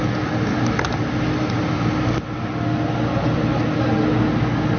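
Steady low machine hum, with one sharp click about a second in.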